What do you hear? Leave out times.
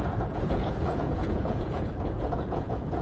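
Moscow Monorail car running along its elevated beam, heard from inside the car: a steady low rumble of its rubber tyres with constant rattling and jolts.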